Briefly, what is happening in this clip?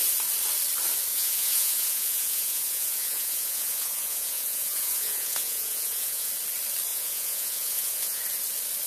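Sliced onions, carrots and green peas sizzling in hot oil in a non-stick kadhai, a steady frying hiss. A wooden spatula stirs and scrapes through them now and then.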